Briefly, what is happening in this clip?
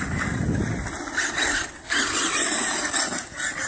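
HPI Vorza brushless-electric 1/8-scale buggy on a 6S battery driving over dirt: motor and drivetrain whine with tyre noise, surging and easing with the throttle.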